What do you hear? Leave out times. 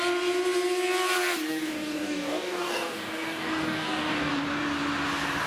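Car engines on a race circuit, heard from trackside.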